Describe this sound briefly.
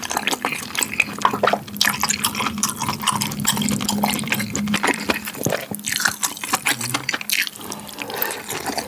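Close-miked eating sounds: noodles slurped from tomato malatang broth and wet chewing, full of small clicks and smacks.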